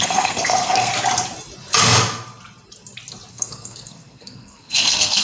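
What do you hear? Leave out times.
Kitchen tap running into a sink in spurts as dishes are washed by hand.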